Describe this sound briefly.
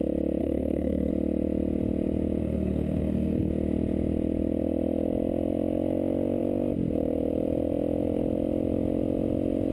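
ATV engine running steadily under way, heard from on board the machine; the engine note shifts several times as the throttle or gear changes.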